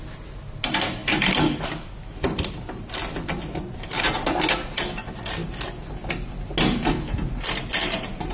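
Irregular small clicks and clacks of metal and plastic parts on a Dhona single-pan mechanical balance, as its knobs are fitted and the weight-loading levers inside are handled.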